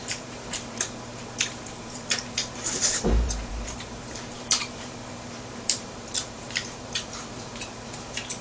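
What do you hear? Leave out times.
Eating sounds.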